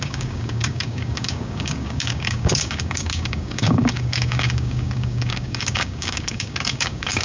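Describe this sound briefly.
Plastic fidget toys being worked in the hands: rapid, irregular clicking and rattling of small plastic parts.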